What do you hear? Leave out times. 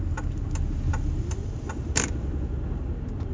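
Car cabin noise: a steady low engine and road rumble.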